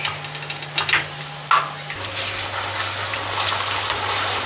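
Hot oil sizzling as moong dal vadas deep-fry in a pan, with a few light clicks and one sharp click in the first half. The sizzling turns louder and busier a little past halfway, with a fresh batch bubbling in the oil.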